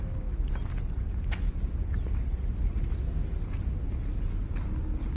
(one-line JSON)
{"title": "真愛碼頭, Kaohsiung City - walking In the dock", "date": "2014-05-14 05:51:00", "description": "In the dock, Birds singing", "latitude": "22.62", "longitude": "120.29", "timezone": "Asia/Taipei"}